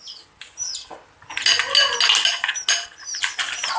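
Metal spoon stirring and scraping a thick curry powder paste in a glass bowl, a dense run of clicks and scrapes starting about one and a half seconds in. Small birds chirp a few times in the background.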